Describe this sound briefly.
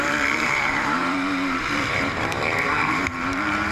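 Motocross bike engine heard close up while racing, its pitch repeatedly rising and falling as the rider works the throttle and gears, with a few sharp knocks along the way.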